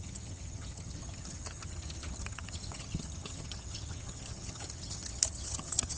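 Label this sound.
rabbits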